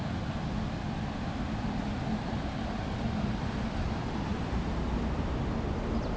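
Steady rush of river water spilling through a concrete weir, with a low rumble underneath.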